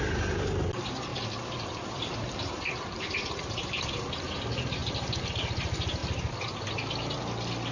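Handheld gas blowtorch hissing as it sears sauce-glazed chicken skewers on a grill, with a low fluttering rumble from the flame. The glaze sizzles and gives short sharp crackles about two and a half to four and a half seconds in.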